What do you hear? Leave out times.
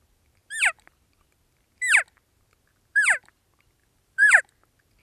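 Cow elk calls on a latex diaphragm elk call.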